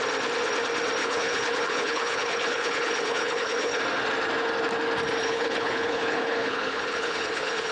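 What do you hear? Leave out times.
Metal lathe taking a 25-thousandths cut along the outside diameter of a cast iron Durabar pulley blank.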